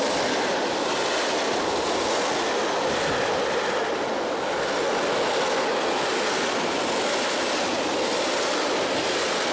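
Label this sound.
freight train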